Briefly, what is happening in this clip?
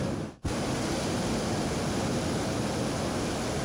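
Hot-air balloon's propane burner firing.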